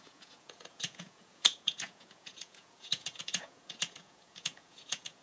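Mains plug being pushed into and pulled out of a plastic power-strip socket several times: a string of light, uneven clicks and scrapes of the plug pins and plastic, roughly two a second.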